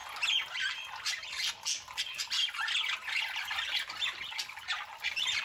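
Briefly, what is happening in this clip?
A group of budgerigars chattering.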